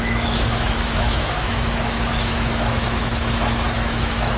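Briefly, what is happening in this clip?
Outdoor ambience with small birds chirping at intervals.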